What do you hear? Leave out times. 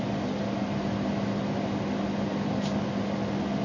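Daewoo microwave oven running while it heats a dish, a steady hum with a few faint ticks.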